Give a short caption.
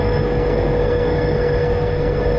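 Pacific National 81 class diesel-electric locomotive.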